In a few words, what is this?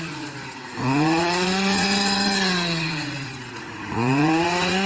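brushcutter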